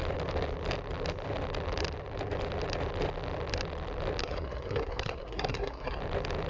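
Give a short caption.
Steady, muffled rush of wind and riding noise on a GoPro Hero 4 carried on a moving bicycle, with many small knocks throughout.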